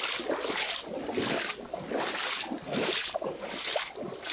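Splashing, sloshing footsteps of a person wading in rubber waders through a shallow, muddy channel. There is roughly one step every two-thirds of a second.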